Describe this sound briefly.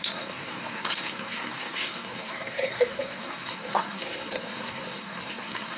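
Vegetables simmering and sizzling in a sauce in a frying pan, with a metal spoon stirring and clinking against the pan.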